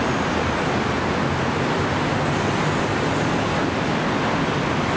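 Steady city background noise, mostly a continuous rush of road traffic, with no distinct events.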